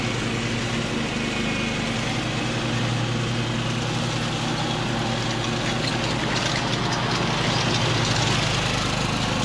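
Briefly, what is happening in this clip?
Husqvarna Rider ride-on mower's engine running steadily while it mows tall, rough grass and weeds.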